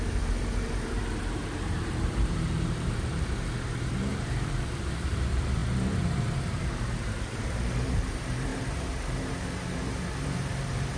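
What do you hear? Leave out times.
A motor vehicle's engine running, its pitch shifting up and down as it drives, over a steady hiss.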